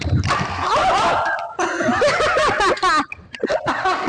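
Loud voices calling out and laughing, with a burst of rapid laughter about three seconds in.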